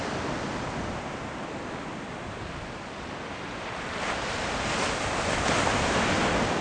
Soundscapes > Nature
beach-day-medium waves-medium wind 1
Recorded on a semi-quiet beach on a sunny winter day. There's a road nearby, a bit of traffic might be heard.
beach, ocean, shore, waves, wind